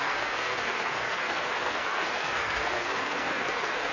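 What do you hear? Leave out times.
Steady, hissing rush of noise.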